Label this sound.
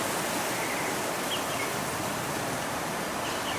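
ambient noise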